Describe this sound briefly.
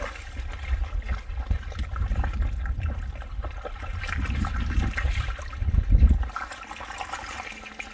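Dogs wading and splashing through shallow muddy water, with sloshing and dripping from their legs.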